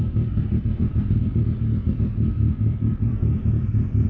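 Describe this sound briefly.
An engine running steadily at a constant speed, a low even drone with no revving.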